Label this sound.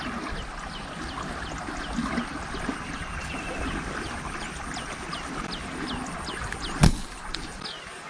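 outdoor ambience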